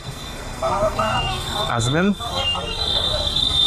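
A man's voice speaking briefly twice over a steady low rumble of roadside traffic. A thin, steady high-pitched tone comes in about halfway through and holds.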